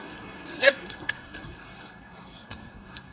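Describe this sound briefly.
A 20-inch trials bike knocking and clattering on stone steps: scattered sharp knocks from hops and landings.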